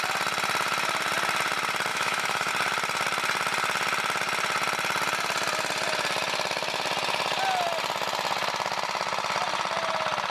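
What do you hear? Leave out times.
An engine running steadily with a rapid, knocking beat.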